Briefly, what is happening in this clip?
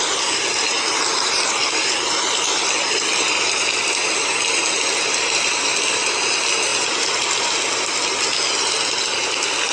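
Steady hissing, rushing noise, strongest in the upper range, with faint wavering tones running through it: the noise bed of a subliminal audio track.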